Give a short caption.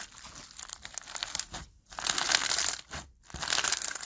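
Floam slime packed with foam beads and clear beads being squeezed, kneaded and stretched by hand, giving a dense, irregular run of crunchy crackles and pops.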